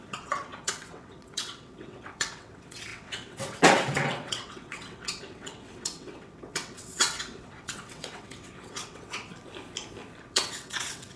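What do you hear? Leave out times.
Close-miked eating sounds: irregular crunching and chewing of battered fried chicken.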